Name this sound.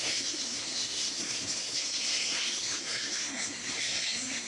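hiss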